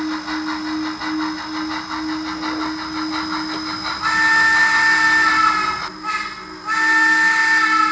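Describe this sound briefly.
Model steam locomotive sound.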